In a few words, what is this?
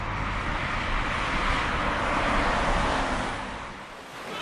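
ocean waves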